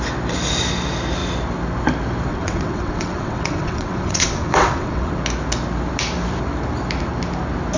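A long hex key turning a small screw in an aluminium hydraulic valve block, with scattered light metallic clicks and ticks; the sharpest click comes about four and a half seconds in.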